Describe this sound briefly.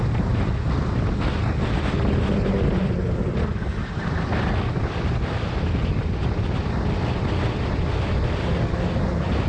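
Onboard sound of a Sodi rental kart racing flat out: its engine running steadily under heavy wind noise on the mounted camera's microphone.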